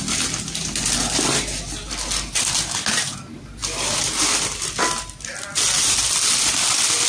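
Plastic wrapping and cardboard packing crinkling and rustling as they are handled and pulled out of a stainless steel mixer bowl, in irregular crinkles with small clicks, busiest and loudest over the last three seconds.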